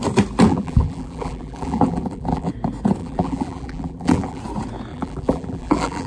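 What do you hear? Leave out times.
Packaging being handled and opened: irregular crinkling, rustling and knocking.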